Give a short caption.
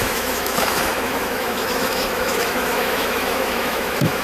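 Honey bees from a strong, crowded colony buzzing steadily around an open hive.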